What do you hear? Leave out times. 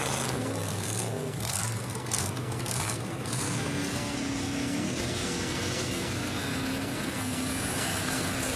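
Lifted mud trucks' engines running loud and steady.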